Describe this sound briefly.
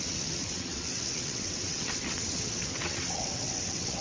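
Outdoor ambience: insects trilling steadily at a high pitch over a low steady rumble.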